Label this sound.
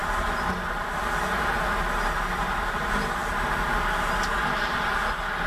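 road traffic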